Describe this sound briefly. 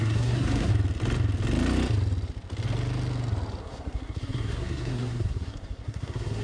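Four-wheeler (ATV) engine pulling away from idle and running under throttle, its speed rising and falling a few times as the throttle is opened and eased off.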